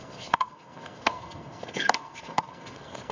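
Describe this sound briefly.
Handball rally.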